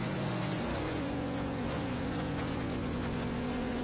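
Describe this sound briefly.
Onboard sound of a racing motorcycle's engine at speed, its pitch climbing and dropping several times through the laps' straights and corners, over a constant rush of noise.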